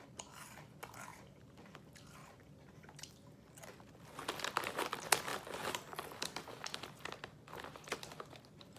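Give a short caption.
Crunchy potato chips being bitten and chewed, a run of sharp crackly crunches.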